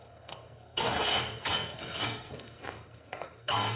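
Steel ladle stirring a wet tomato-and-spice masala in a clay pot: after about a second of quiet, a run of scraping, sloshing strokes, and one sharp stroke near the end.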